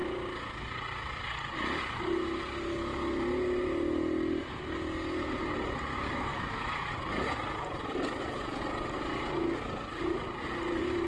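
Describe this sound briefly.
Four-stroke single-cylinder enduro dirt bike engine under riding load.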